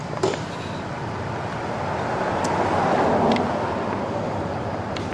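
Steady outdoor rushing noise that swells about halfway through and then eases off, with a few faint sharp clicks.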